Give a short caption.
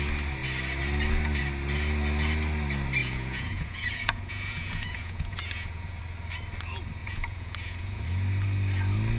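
Side-by-side UTV engine running under load on a rough trail, its pitch rising and falling with the throttle, with scattered knocks from the bumpy ground.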